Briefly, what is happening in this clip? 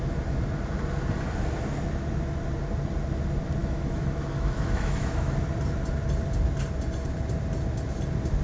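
Steady low rumble of a semi truck at highway speed, engine drone and road noise heard inside the cab, with a faint steady whine running through it.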